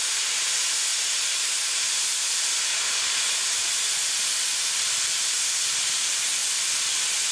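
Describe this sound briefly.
Loud, steady hiss of steam from Isle of Man Railway No. 8 Fenella, a Beyer Peacock steam tank locomotive, standing with its safety valves blowing off, the sign of a boiler at full pressure.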